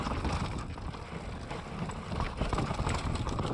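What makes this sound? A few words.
rattling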